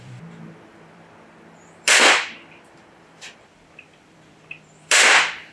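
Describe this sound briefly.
Gamo Wildcat .22 break-barrel air rifle firing a five-shot group.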